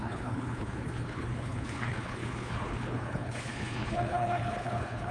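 Hockey arena ambience: spectators murmuring and calling out in the stands over a steady low hum. About four seconds in, a single held note starts and carries on.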